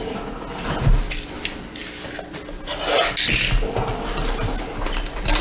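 Cardboard trading-card blaster box being handled and turned over in the hands: light scraping and rustling, with a soft thump a little over half a second in and a sharp crackle about three seconds in.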